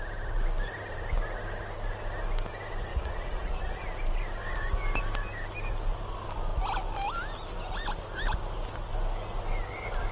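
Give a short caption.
Wild birds calling: rising whistles, a run of quick repeated notes and sharp chirps, over a steady low distant rumble.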